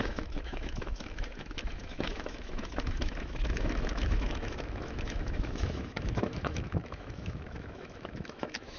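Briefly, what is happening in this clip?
Electric mountain bike (Mondraker Crafty) ridden over rough rocky trail: tyres rolling over rock and the bike rattling, with many short knocks. Wind rumbles on the action camera's microphone throughout, and the noise surges and eases as the speed changes.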